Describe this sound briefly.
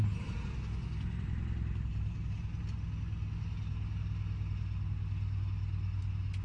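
Scania V8 diesel engine heard from inside the truck cab, a deep steady drone while driving.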